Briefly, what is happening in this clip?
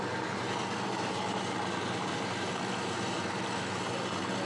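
Costa self-serve coffee machine running as it dispenses coffee and milk into a paper cup: a steady low motor hum under the splashing of the pour.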